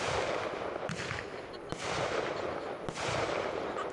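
Aerial fireworks: four sharp bangs about a second apart, each trailed by a fading crackling hiss.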